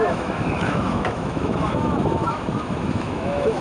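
Wind rumbling on the microphone, with indistinct shouts and calls from footballers across the pitch, and a single sharp knock about a second in.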